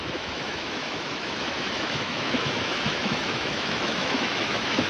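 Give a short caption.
Flash-flood water rushing down a paved street in a steady, dense wash that grows gradually louder. Small knocks through it are rocks tumbling along the road under the current.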